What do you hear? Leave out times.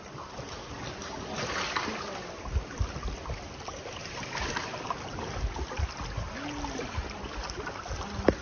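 Water splashing and lapping around a small boat, in uneven surges, with gusts of wind buffeting the microphone and occasional low thumps.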